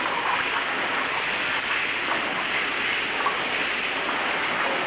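Water from a small artificial waterfall in a hot-spring bath pouring into the pool: a steady splashing rush.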